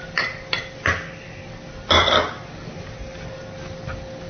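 A spoon knocking against the side of a small bowl, four quick sharp taps about three a second, to shake out the chopped garlic chives. A short scrape follows about two seconds in.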